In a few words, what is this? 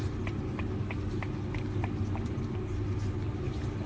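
kitten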